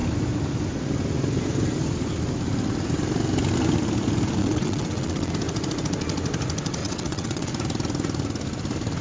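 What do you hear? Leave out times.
A slow procession of many motorcycles riding past, their engines running together in a steady mixed drone.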